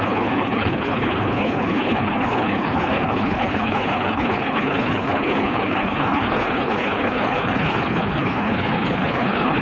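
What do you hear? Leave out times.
Yamaha XT250 single-cylinder four-stroke engine running under way, mixed with a steady rush of noise.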